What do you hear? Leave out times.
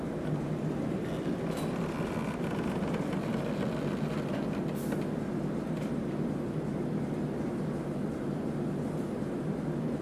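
BR Standard Class 4MT steam locomotive 76079 rolling slowly over depot track, its wheels creaking and clicking on the rails.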